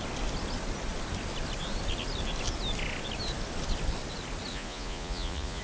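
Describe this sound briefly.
Outdoor ambience with small birds chirping faintly and irregularly.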